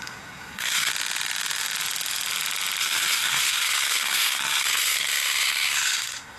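Super EZ Graver pneumatic engraving handpiece firing: a rapid, steady hammering buzz that starts about a second in and cuts off abruptly a little after six seconds. The firing power is being set from a potentiometer foot pedal.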